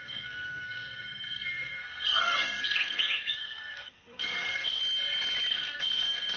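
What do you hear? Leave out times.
Small birds chirping and twittering, over steady high whistle-like tones.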